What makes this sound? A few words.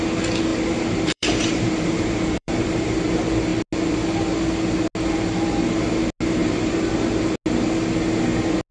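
room hum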